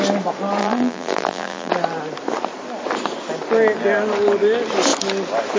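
Footsteps on dry, gravelly ground, several irregular steps with a few sharp clicks, while people talk in the background.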